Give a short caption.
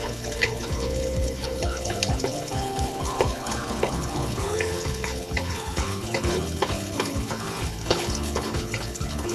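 Chopped garlic sizzling in hot oil in a nonstick pot while a wooden spoon stirs it, with frequent light taps and scrapes of the spoon against the pan.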